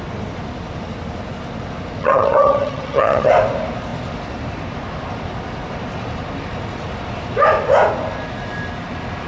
天空格子, Magong City - Dogs barking
In Hostel, Dogs barking
Zoom H2n MS+XY
Magong City, Penghu County, Taiwan, 22 October 2014